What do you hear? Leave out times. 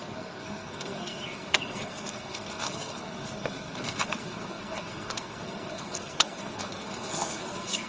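Steady background din of a street market, with a handful of sharp clinks and knocks from metal serving utensils at the stall.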